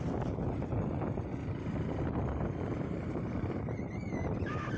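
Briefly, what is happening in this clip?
Wind buffeting the microphone over the low, steady running of a motorcycle riding along a road.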